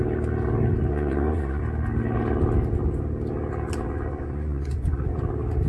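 A steady low engine drone that holds level throughout, with a few faint clicks over it, one about four seconds in.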